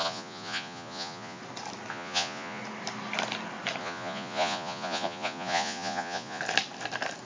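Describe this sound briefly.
Plastic crinkling with irregular clicks and crackles as a plastic baby bottle and its parts are handled.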